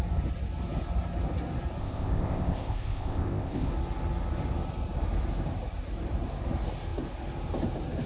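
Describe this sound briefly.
JR 115 series electric multiple unit running at speed: a steady rumble and drone, with wheels knocking over rail joints now and then.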